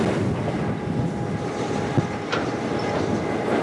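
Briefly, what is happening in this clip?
T class diesel locomotive T404 running slowly under power while shunting, its engine giving a steady hum.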